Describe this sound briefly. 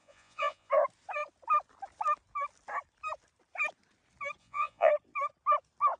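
Beagle hounds giving tongue on a rabbit trail.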